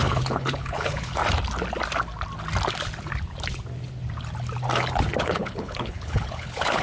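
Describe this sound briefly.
Muddy water sloshing and splashing in a plastic basin as a hand rubs and swishes a toy dump truck under the surface, in irregular bursts.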